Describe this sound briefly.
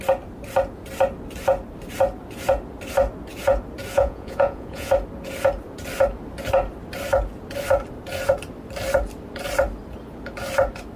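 Kitchen knife slicing red onion into thin strips on an end-grain wooden cutting board.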